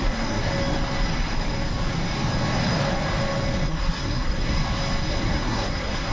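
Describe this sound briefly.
EA-18G Growler's twin General Electric F414 turbofans at idle while the jet taxis: a loud, steady jet whine with several constant high-pitched tones over a rumble.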